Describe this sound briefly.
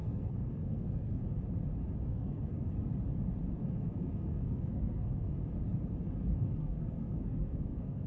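Steady low rumble of an Airbus A320's jet engines and rushing air, heard inside the passenger cabin during the climb.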